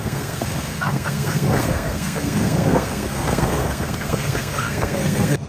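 Wind buffeting the microphone aboard a motorboat under way, over the low drone of its engine and the rush of water along the hull. The sound cuts off abruptly near the end.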